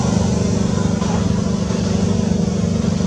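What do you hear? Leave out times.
A steady low motor drone, like an engine running, unchanging throughout.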